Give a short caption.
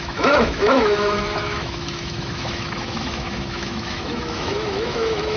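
Swimming-pool water trickling, with a steady low hum underneath.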